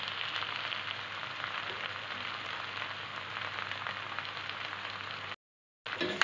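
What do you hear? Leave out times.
Macaroni with tomato and vegetable masala sizzling in a steel kadhai while a perforated steel spatula stirs it, with short scrapes and clicks of metal on the pan.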